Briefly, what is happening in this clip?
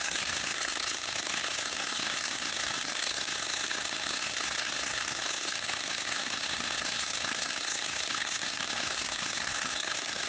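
Canon EOS-1D X Mark II DSLR firing a continuous high-speed burst: the reflex mirror and shutter clatter in a rapid, even, machine-gun-like rattle that never lets up.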